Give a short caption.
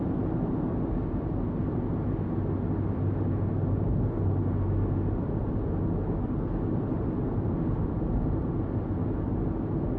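Road noise inside a car cruising at a steady 60 mph on a motorway: a low, even rumble with a faint steady hum underneath.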